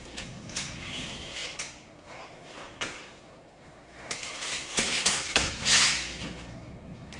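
A boxer dog's claws clicking and paws scuffling on a hard plank floor as it moves around, nosing and grabbing a plush toy. The clicks and knocks are scattered, with a busier cluster of louder knocks and scuffles about four and a half to six seconds in.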